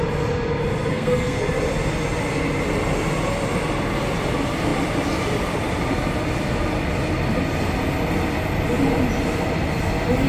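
Seoul Subway Line 9 train running steadily through a tunnel, heard from inside the passenger car: continuous wheel-on-rail and running noise with faint steady tones.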